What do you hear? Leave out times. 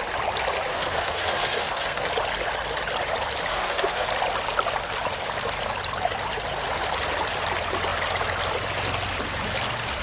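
Steady rush of creek water running through a Gold Hog sampling sluice and over its riffles.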